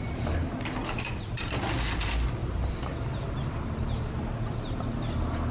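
Scattered light clicks and a short scraping noise about one and a half seconds in, from hand work with tools on clay at a pottery bench.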